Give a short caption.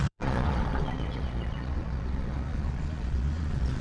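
Road traffic passing, a steady rumble with vehicles swelling up and fading away several times.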